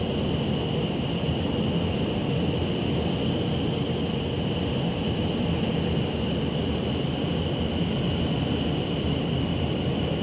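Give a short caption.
Vertical wind tunnel for indoor skydiving running at flying speed: a loud, steady rush of air with a constant high whine over it.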